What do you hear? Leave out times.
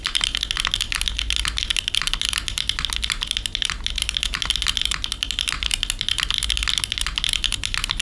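Fast, continuous typing on an Optica prototype 60% custom mechanical keyboard: Gateron Smoothie linear switches, lubed, in an aluminium plate on a leaf-spring mount, with GMK keycaps.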